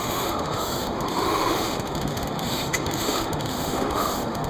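Spinning reel working under load as a hooked sturgeon is played on the line, a steady mechanical sound with one short click about three seconds in.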